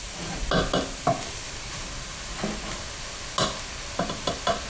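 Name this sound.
stirring spoon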